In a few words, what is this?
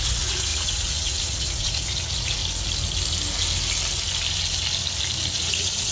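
frying fish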